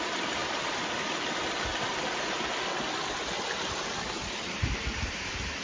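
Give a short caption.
Small stream running over a shallow stepped rock cascade: a steady, even rush of water.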